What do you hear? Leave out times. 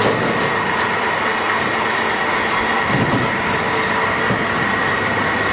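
Daewoo ACE HM 800 horizontal machining center running with its spindle and multi-insert milling cutter, a steady mechanical hum over a high whine.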